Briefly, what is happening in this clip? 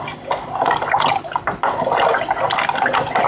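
Wooden spoon stirring a thin, creamy liquid mixture in a metal pot: liquid sloshing and dripping, with irregular light knocks of the spoon against the pot.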